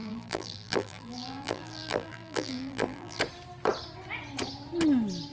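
Wooden pestle pounding in a wooden mortar: sharp, even knocks about two a second, with one louder strike about four seconds in.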